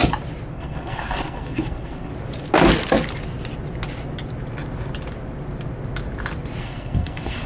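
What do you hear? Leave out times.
Cardboard trading-card box being handled and opened: a few sharp knocks and scrapes of cardboard.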